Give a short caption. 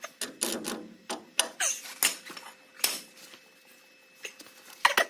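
Irregular metallic clinks, knocks and scrapes of a hand tool working on a truck's exposed drum-brake shoes and return springs.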